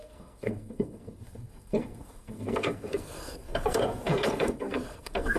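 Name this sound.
vehicle parts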